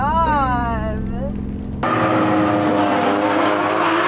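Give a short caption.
Inside a drift car's cabin.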